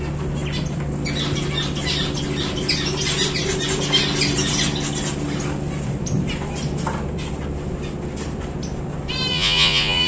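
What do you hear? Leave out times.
Star finches in a cage chirping and calling on and off.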